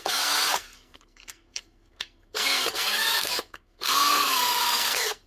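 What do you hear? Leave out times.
A repaired cordless drill's motor test-run by trigger in about seven short bursts, spinning up and winding down each time, with small clicks and a few knocks between the runs, the loudest a knock a little past the quarter-way mark.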